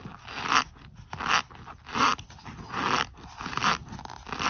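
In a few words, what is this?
soap crunching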